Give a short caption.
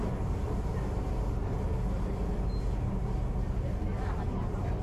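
Singapore MRT train in motion, heard from inside the carriage: a steady low rumble of wheels on rail with a steady hum in several tones from the drive.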